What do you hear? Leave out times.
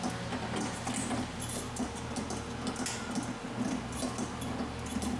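Rolling shutter being lowered with a hand-crank rod: a continuous fast clicking and rattling from the crank mechanism and the curtain slats as the curtain unrolls down the guide rails.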